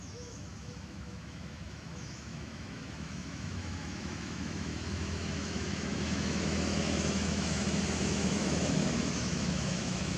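Engine rumble and rush from a passing motor, growing louder from about three and a half seconds in and staying loud through the second half, with a few faint high chirps over it.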